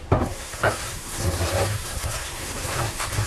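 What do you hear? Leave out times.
Kitchen handling noise while chicken wings are washed in salted water.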